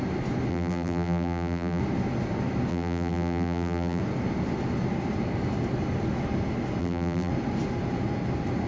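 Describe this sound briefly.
Steady cabin noise inside a Boeing 787-9 airliner on its descent: the rush of air and the low hum of its Rolls-Royce Trent 1000 engines, with a faint steady whine that wavers slightly in pitch.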